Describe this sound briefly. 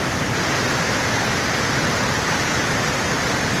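White water of a mountain stream rushing and splashing over boulders in a cascade: a steady, unbroken rush of water.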